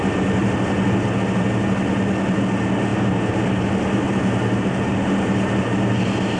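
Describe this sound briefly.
Diesel locomotive engine running steadily, heard from inside the cab as the train moves slowly along the track.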